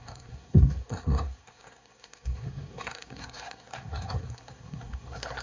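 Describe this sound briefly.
Thin plastic bag of latex balloons crinkling and crackling in irregular bursts as it is opened and a hand rummages inside it, with a few louder handling bumps.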